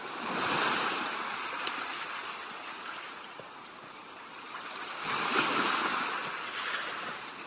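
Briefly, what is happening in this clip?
Sea waves washing onto a shore.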